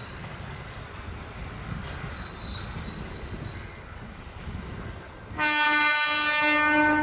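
Horn of an approaching ICF-built electric multiple unit (EMU) suburban train, one steady blast of about two seconds starting a little past halfway. Before it there is only a low, even rumble.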